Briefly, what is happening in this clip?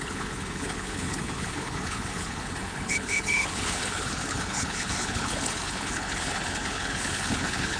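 An engine running steadily, with a fast, even knock underneath.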